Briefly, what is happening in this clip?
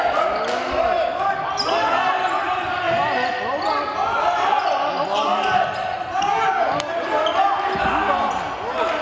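Basketball game in a gym hall: a ball dribbled on the hardwood court, with indistinct shouts and calls from players and spectators throughout.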